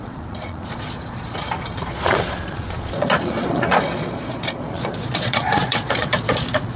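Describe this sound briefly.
Intermittent metal clicks, clinks and short scraping as a new canister fuel filter is worked into its metal bracket and its hose clamp is tightened with a flathead screwdriver.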